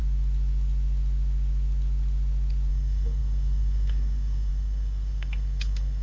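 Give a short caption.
Steady low electrical mains hum.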